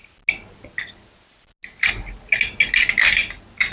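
Light clicks and small rattles of a die-cast toy tractor being taken out of its plastic packaging. A few lone ticks come first, then a quick run of clicks about two seconds in, the loudest a little after three seconds.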